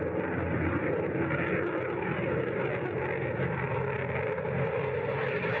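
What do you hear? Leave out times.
Jet noise from an F-22 Raptor's twin turbofan engines in flight.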